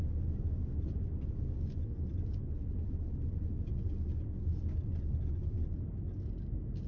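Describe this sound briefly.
A car driving steadily along a road: an even, low rumble of tyre and engine noise, with a few faint ticks.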